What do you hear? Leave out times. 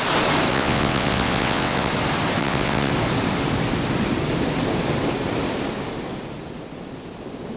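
Ocean waves breaking and washing up the shore.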